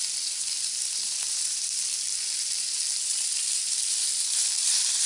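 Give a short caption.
Kingfish steak sizzling in olive oil on a hot ridged grill pan.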